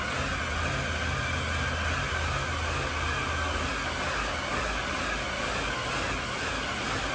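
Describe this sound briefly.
Steady, even machine noise in an engine dyno cell, a continuous whooshing running sound with a low hum beneath it.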